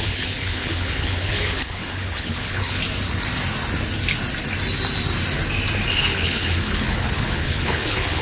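Water from a wall tap pouring steadily into a plastic basin of mustard greens as hands turn the leaves over to wash them.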